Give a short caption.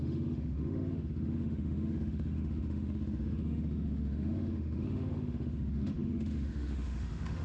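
ATV engine running and revving up and down under load.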